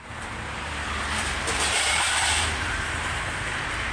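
A motor vehicle's engine running with a steady low hum. The noise swells to its loudest around two seconds in, then eases.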